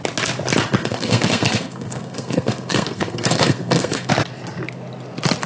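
Foil-lined hot chocolate packet crinkling and rustling as the powder is poured and shaken out into a mug, in quick irregular crackles that come in a few clusters with short pauses between.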